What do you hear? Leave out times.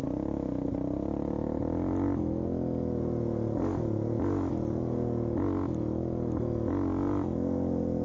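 Suzuki DR350's single-cylinder four-stroke engine running under way. Its pitch rises and falls several times as the throttle is opened and closed.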